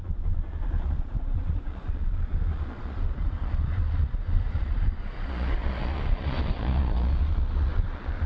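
Wind buffeting the microphone with a heavy, uneven rumble, strongest in the second half. Beneath it is the sound of a steam locomotive, BR Britannia class pacific 70013, working towards the camera from a distance.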